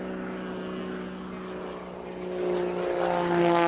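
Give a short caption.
Pitts S-1-11B aerobatic biplane's 300-plus-horsepower piston engine and propeller in a low, fast pass.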